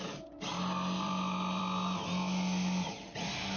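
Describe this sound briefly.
Corded oscillating multi-tool cutting through OSB wall sheathing for a foundation vent opening.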